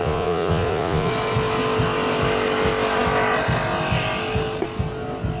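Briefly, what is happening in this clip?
Hydraulic rescue equipment working on a car body: the pump unit runs with a steady hum and regular low pulses, and a hiss swells and fades as the tool works.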